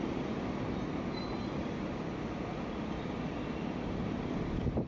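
China Railway DF11G diesel locomotives running steadily as they haul a 25T passenger train slowly into the station: a continuous engine drone with the rumble of the train. A few sharp knocks come near the end.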